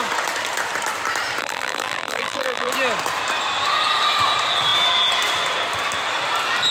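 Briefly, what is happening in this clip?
A volleyball bounced and struck on a hardwood gym court, with short high sneaker squeaks on the floor, over the voices of players and spectators.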